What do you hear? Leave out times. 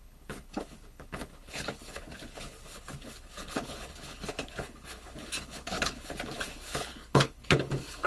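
Paper and cardstock rustling and scraping as green cardstock lining is pressed into a paper gift box.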